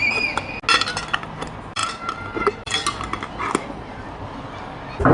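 Metal twist-off lids being set onto glass jars: a scatter of light clinks and taps, some with a brief metallic ring. A louder, different sound cuts in near the end.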